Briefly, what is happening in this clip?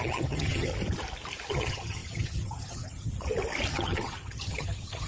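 Water splashing and trickling around a moving kayak as it is paddled, in irregular bursts.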